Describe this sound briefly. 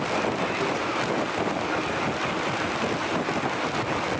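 Steady rushing noise of wind on the microphone and a ship moving through the sea, without breaks.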